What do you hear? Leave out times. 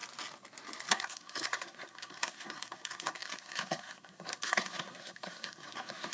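Cellophane shrink-wrap being torn and crinkled off a cardboard trading-card box, with irregular crackles and sharp clicks as the box is handled.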